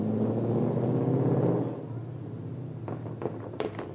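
Cammed 2014 Ford Mustang GT 5.0 V8 with long-tube headers and loud axle-back exhaust, its engine rumble swelling to a peak and then dropping off sharply about two seconds in as the throttle comes off. Several sharp cracks follow near the end.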